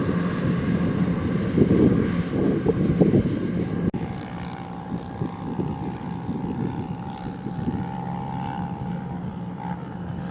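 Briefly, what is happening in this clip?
Kubota DC105X rice combine harvester running under load as it cuts rice: a steady drone of the diesel engine and the cutting and threshing machinery. It grows fainter as the machine moves away.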